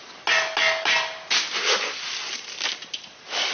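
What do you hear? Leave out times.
Steel shovel scraping and knocking on concrete blocks while wet mortar is spread over the top course and pushed into the block cores.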